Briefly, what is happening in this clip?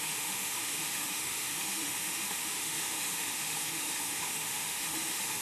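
Logik L612WM13 washing machine taking in water.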